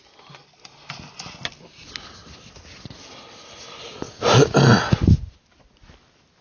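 Soft rustling and small handling knocks as the camera is moved and set down, then a loud breathy exhale, like a sigh, lasting about a second, about four and a half seconds in.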